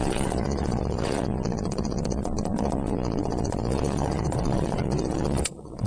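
Steady low hum under faint rustling and light ticks from a handheld camera being carried through an empty room. A sharp click about five and a half seconds in, then the sound briefly drops away.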